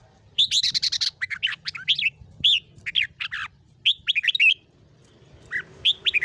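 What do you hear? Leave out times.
Red-whiskered bulbul singing.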